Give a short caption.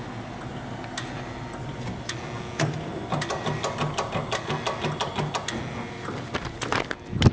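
Hydraulic surface grinder running.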